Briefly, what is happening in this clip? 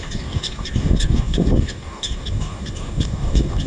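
Prairie-dog-town ambience: many short high chirps and calls from birds and black-tailed prairie dogs.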